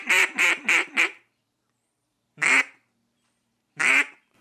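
Rick Hahne duck call blown by mouth in a greeting call: a quick run of five cut-off quack notes, then two single quacks about a second and a half apart, the cadence slowed down.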